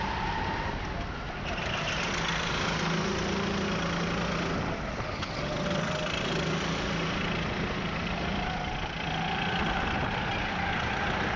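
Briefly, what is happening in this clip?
Rental go-kart engine heard from the kart itself, running hard under racing throttle, its pitch rising on the straights and dropping back for the corners several times.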